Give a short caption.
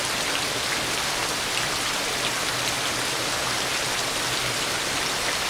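Heavy rain falling steadily, a dense even hiss of drops.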